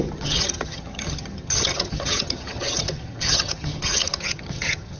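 Hand ratchet with a 7 mm Allen socket clicking in short bursts, about two a second, as it is swung back and forth to unscrew a brake caliper's bottom slider bolt.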